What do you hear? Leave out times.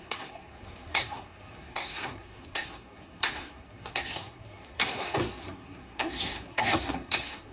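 Metal spatula scraping and clinking against a stainless-steel wok while stirring a saucy seafood stir-fry.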